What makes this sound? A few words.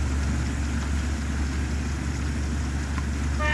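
train horn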